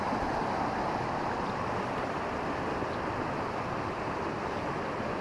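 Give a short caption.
Mountain river rushing over rocks, a steady, even rush of water.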